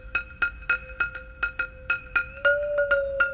wasserorchester, tauch chime
H2Orchester des Mobilen Musik Museums - Instrument Tauch Chime - temporärer Standort - VW Autostadt
weitere Informationen unter